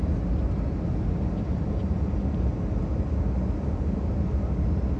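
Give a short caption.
Steady cabin noise inside an Airbus A319 jet airliner on approach: a deep, even rumble of the engines and the air rushing past the fuselage.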